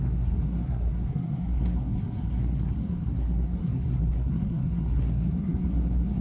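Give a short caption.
Cabin sound of a British Rail Class 156 Super Sprinter diesel multiple unit under way, heard from inside the passenger saloon: the underfloor Cummins diesel engine runs with a steady hum over wheel-and-rail rumble.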